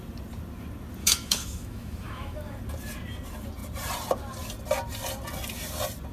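Light metallic clinks and knocks as marinated chicken drumsticks are set onto the wire trivet in a stainless steel Instant Pot inner pot: two sharp clinks about a second in, and a few more near the end.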